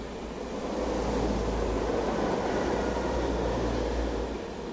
passing trains, Vienna
trains passing in central Vienna